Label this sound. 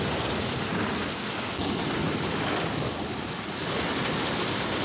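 ocean waves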